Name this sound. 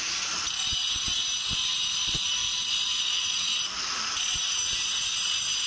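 angle grinder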